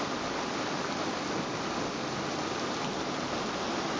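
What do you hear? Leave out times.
Heavy rain from a thunderstorm pouring down steadily, with floodwater rushing over the paved street.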